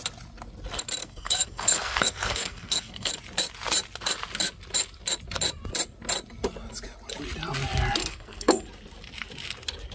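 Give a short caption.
Hand socket ratchet clicking in quick repeated runs as bolts are worked on a compact tractor's panel.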